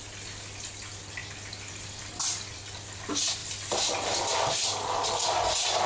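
Aquarium water trickling and dripping over a steady low equipment hum. A sharp click comes about two seconds in, and in the last few seconds a run of clicks and scratchy noise.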